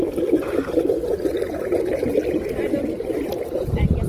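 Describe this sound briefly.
Water trickling and gurgling steadily into a swimming pool's overflow gutter through its grating.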